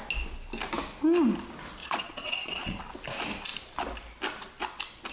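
Metal chopsticks and a fork clicking and scraping against ceramic plates and bowls in scattered taps while eating noodles. About a second in comes a short, loud vocal sound that falls in pitch.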